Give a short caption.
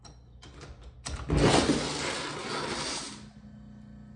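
A door being worked by its knob: the latch and knob rattling and the door knocking and thudding in its frame.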